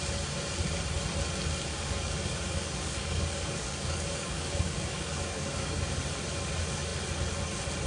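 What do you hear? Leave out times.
Strip steak searing in a hot oiled pan over a gas burner: a steady sizzle over a constant low rumble.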